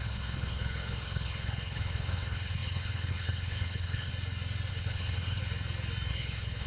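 Mitsubishi Triton common-rail turbo-diesel idling steadily through a new full stainless-steel exhaust system. The exhaust note is an even, low pulsing rumble from the tailpipe.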